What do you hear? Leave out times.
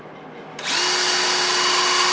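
Electric drill spinning an abrasive point pressed onto a metal gauge panel to cut engine-turned swirls.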